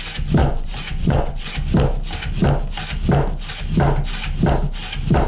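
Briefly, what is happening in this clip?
Soba-kiri knife cutting folded buckwheat noodle dough, each stroke sliding down through the layers and knocking onto the wooden cutting board.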